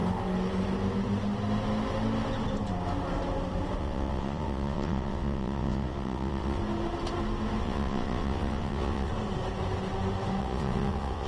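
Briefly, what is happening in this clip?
Turbocharged Mazda MX-5's four-cylinder engine heard from inside the cabin while it laps a race track.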